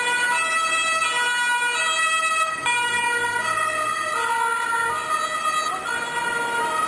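Emergency vehicle's two-tone siren, cutting in suddenly and alternating between a high and a low pitch a little more than once a second, over city traffic.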